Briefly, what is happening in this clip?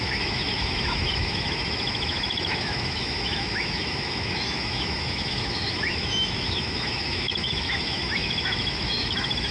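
African bush ambience: a steady high insect drone with many short bird chirps scattered through it, over a low outdoor rumble.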